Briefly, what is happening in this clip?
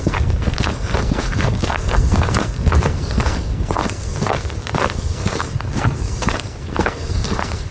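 Footsteps of people walking on a dry dirt trail scattered with leaves, a steady stream of short scuffs and crunches.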